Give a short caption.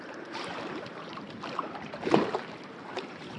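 Water sloshing around a kayak hull, with wind noise on the microphone and a few short knocks and splashes.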